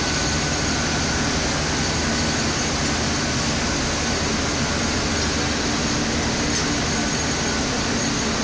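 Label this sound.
furnace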